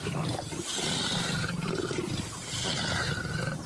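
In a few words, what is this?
big cat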